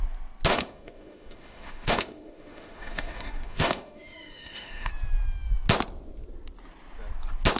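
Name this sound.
pistol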